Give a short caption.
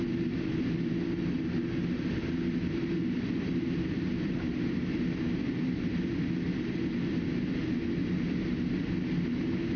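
Cabin sound of a Boeing 787-8 airliner taxiing: a steady drone from its engines at taxi power and the airframe, with several steady low tones and no change in level.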